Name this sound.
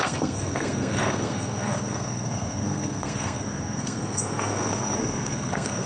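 footsteps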